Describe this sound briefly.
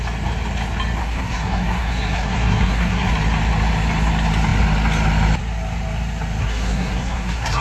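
Diesel engine of heavy earthmoving equipment running steadily at an even pitch.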